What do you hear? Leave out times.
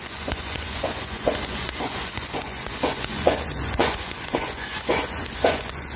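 Narrow water jet from a garden-hose nozzle hissing and spattering on wet, algae-covered concrete as it scours the slime off. A steady hiss runs throughout.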